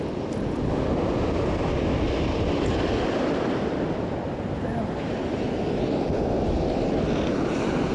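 Ocean surf breaking and washing up the beach, with wind buffeting the microphone. The wash swells louder about a second in and eases off near the end.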